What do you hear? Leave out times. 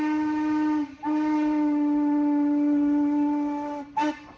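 Steam whistle of Norfolk & Western 4-8-0 No. 475 blowing the grade-crossing signal, long, long, short, long.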